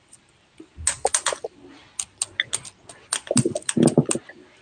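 Typing on a computer keyboard: an irregular run of key clicks and taps for about three seconds, starting about a second in.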